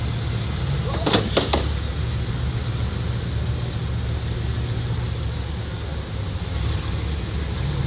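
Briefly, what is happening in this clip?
Low, steady rumble of idling supercar engines, the note swelling up and back down briefly a few times.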